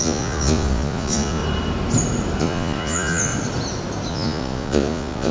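Pen working on an interactive display as an arrow is drawn: a few soft taps and clicks over quiet room tone, with a few short, high chirps scattered through.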